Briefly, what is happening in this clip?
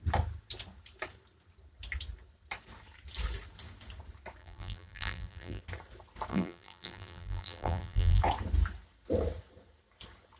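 Battered green chillies (mirchi vada) frying in hot oil in a pan: irregular bubbling and crackling, with occasional knocks and scrapes of a metal spoon against the pan as the fritters are moved.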